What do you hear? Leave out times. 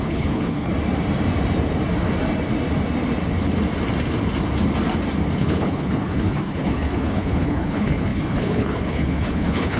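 Diesel-hauled engineering freight train approaching and passing close by.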